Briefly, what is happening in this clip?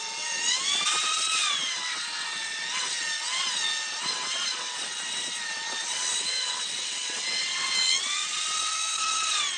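A table-mounted power cutter runs under a homemade wooden bench as a pine board is fed past it along a fence, cutting a rebate into the board's edge. The motor's whine sags in pitch while the cutter is in the wood and climbs again when it runs free.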